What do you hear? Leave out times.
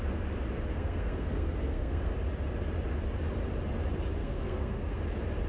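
1987 Chevrolet Caprice cruising at highway speed: a steady low rumble of engine, exhaust and tyre noise, heard from inside the cabin.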